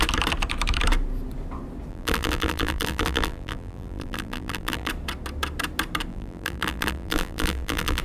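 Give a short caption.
Typing on a Cooler Master Masterkeys Pro M mechanical keyboard with Cherry MX Brown switches, which are light and tactile.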